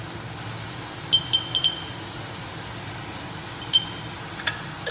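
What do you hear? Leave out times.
A spoon clinking and tapping against the pan as tomato sauce is stirred.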